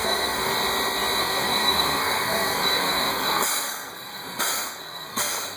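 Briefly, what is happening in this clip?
Small steam locomotive standing with steam up, giving a steady hiss with a thin high tone.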